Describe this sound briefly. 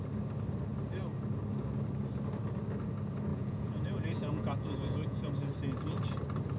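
Iveco truck's diesel engine running under engine braking on a long downhill grade, heard from inside the cab.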